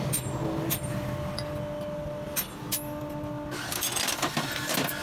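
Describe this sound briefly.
Steel sickle blade clinking and clanking against the anvil and a bending tool in its hardy hole as it is bent and tapped into its curve.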